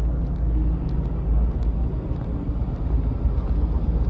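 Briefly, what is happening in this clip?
Outdoor street noise: a steady low rumble of traffic on a town street.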